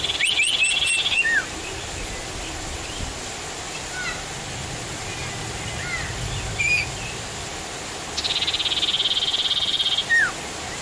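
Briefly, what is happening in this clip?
Sirtu calling over a steady rain hiss.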